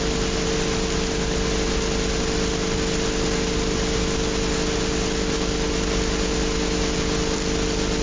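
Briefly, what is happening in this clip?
Steady hiss with a constant low electrical hum underneath and no other sound: the noise floor of an old analogue video recording.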